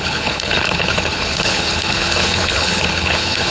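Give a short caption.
Polaris four-wheeler (ATV) engine running steadily as the machine rides a rough dirt trail, with irregular clattering and rattling in spells over the bumps.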